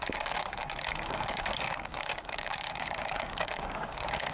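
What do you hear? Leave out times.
Jeep Wrangler driving over a rough dirt trail: a steady vehicle noise with frequent knocks and rattles throughout.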